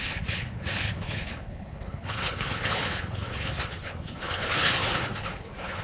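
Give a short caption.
Scattered small clicks and rustles of hands working thin sensor wires and multimeter test-lead clips, over a low steady background hum.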